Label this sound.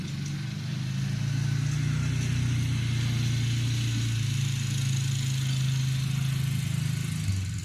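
UTV engine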